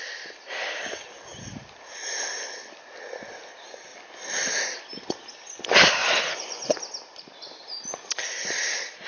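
A walker's breathing close to the microphone, one breath roughly every second, with light clicks from footfalls or camera handling on the path. The loudest moment is a sharper bump about five and a half seconds in.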